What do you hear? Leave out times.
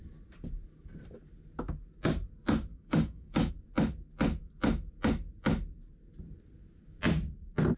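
Hammer blows knocking a new timber frame into place against a wooden boat's hull.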